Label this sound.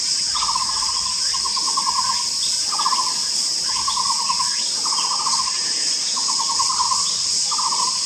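barbet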